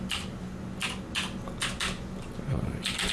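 Typing on a computer keyboard: a dozen or so separate keystrokes at an uneven pace, coming quicker near the end.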